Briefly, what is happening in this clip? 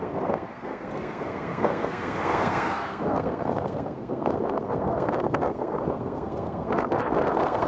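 Wind buffeting the microphone.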